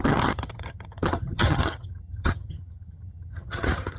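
Close-up handling noise: irregular crunching and scraping bursts, three longer ones and a short one, as the phone and small plastic pieces are moved against a plastic baseplate.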